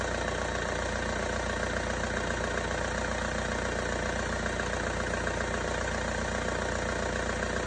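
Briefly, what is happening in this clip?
Case 580B backhoe's Perkins diesel engine running steadily at idle.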